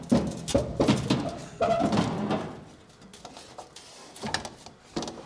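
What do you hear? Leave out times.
Steel hood of a 1947 Dodge Power Wagon being handled and set down: a string of irregular metal clunks, knocks and scrapes.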